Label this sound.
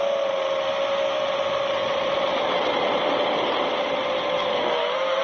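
drone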